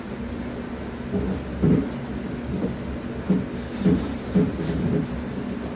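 A few soft knocks and rubs as a 22-gauge steel flag panel is pressed down, shifted and lifted on a wooden box, the clearest about two seconds in and around four seconds in, over a steady low hum.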